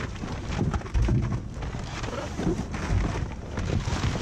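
Plastic bags, wrappers and cardboard rustling and crinkling as hands rummage through trash in a dumpster, with a few dull knocks.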